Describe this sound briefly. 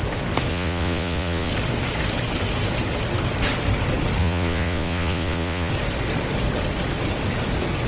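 Steady hiss of falling or running water, even throughout, with a few faint ticks here and there.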